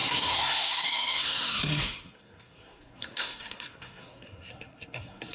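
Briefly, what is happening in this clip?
Cordless drill driving a self-tapping screw for the ground wire into the electrical box.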